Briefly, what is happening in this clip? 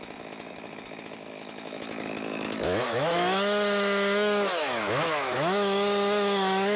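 Chainsaw limbing a felled Douglas fir.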